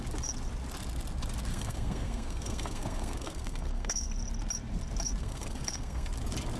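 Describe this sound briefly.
Suzuki Jimny Sierra driving on a rough dirt forest road: steady engine and tyre rumble with frequent knocks and rattles from the bumpy surface.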